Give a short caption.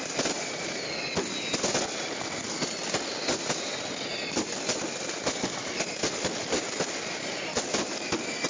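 Mascletà fireworks barrage: a dense, continuous crackle of firecrackers and aerial fireworks.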